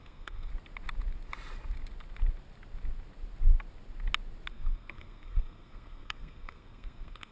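Footsteps of someone walking a mountain bike up a muddy grass track, heard through a helmet-mounted camera: irregular low thuds as each step jolts the camera, with scattered sharp clicks and knocks in between.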